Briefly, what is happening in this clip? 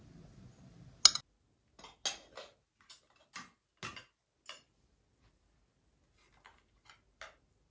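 Scattered light clicks and taps at an irregular pace.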